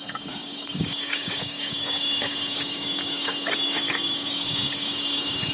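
A couple of sharp clicks, about a second apart near the start, then smaller scattered ticks: handling noise of the camera and the seat's trim parts, over a steady low hum and a high-pitched whine.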